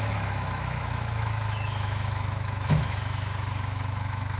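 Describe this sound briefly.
Tractor engine revving up and down as the tractor works through deep mud.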